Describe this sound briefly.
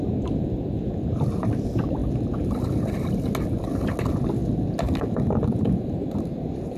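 Water lapping and sloshing against a small boat's hull.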